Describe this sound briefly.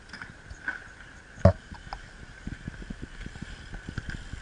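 BMX bike riding over concrete skatepark ramps.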